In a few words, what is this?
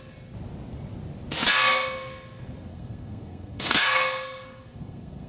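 air rifle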